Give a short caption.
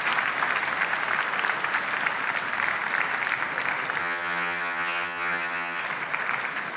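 Crowd applauding.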